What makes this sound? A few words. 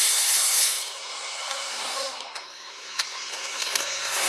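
cordless ratchet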